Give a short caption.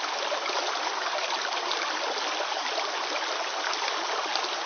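A small forest brook babbling steadily, an even rush and trickle of water with no deep rumble.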